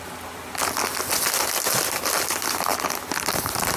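Plastic candy bag crinkling as it is handled, starting about a second in and loudest near the end.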